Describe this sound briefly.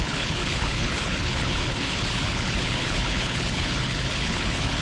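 Heavy downpour hitting a moving car's roof and windshield, heard from inside the cabin as a steady, even hiss over the low rumble of tyres on the wet highway.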